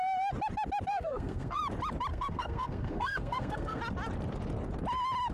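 People whooping, laughing and yelping as they slide down a tubing hill on snow tubes: a long held "woo" at the start, then quick bursts of laughter and short yelps, and another long whoop near the end that falls in pitch.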